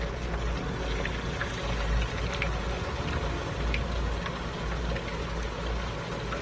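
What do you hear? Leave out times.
Oil sizzling steadily around marinated chicken breast pieces frying in a wok on medium heat, with a few brief sharp clicks and a steady low hum underneath.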